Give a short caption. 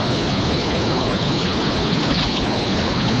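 River rapids rushing steadily over rocks, heard close to the water from a kayak.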